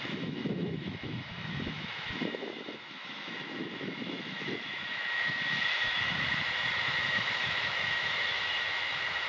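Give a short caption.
Boeing E-3A AWACS's four Pratt & Whitney TF33 turbofans running at low power as the jet taxis slowly.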